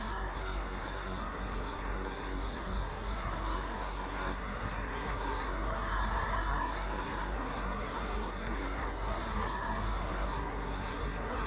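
Distant diesel locomotives of an approaching freight train, a G-class and an XR-class, giving a steady low rumble that grows a little louder, with insects trilling in an even, fast pulse over it.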